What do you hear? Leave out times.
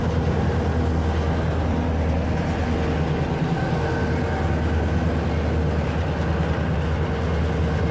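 Serbia Cargo class 661 diesel-electric locomotive, an EMD-built V16 two-stroke, running as it approaches and passes close by at the head of a freight train.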